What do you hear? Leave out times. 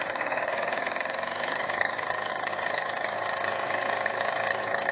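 Flying boat's engine running steadily.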